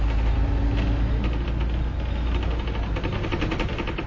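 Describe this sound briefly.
Sightseeing bus running through a narrow street, heard from on board: a steady engine rumble with road noise and rattling.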